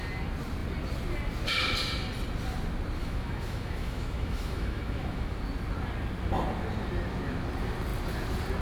龍陣一號公園, Da’an Dist., Taipei City - in the Park
Morning in the park, Construction Sound